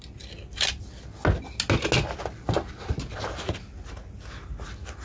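Scissors snipping the stitching thread on a sneaker, a few short sharp clicks between about a half and two and a half seconds in, with faint handling of the shoe around them.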